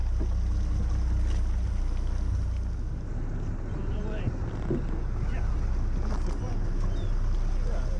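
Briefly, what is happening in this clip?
Steady low drone of a sportfishing boat's engine, with water noise along the hull and a few brief knocks.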